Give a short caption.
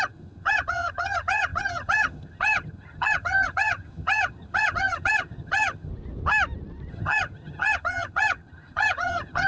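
Snow goose calling.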